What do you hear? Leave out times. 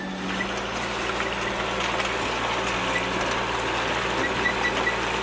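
Steady rumble of traffic and machinery with a constant low hum.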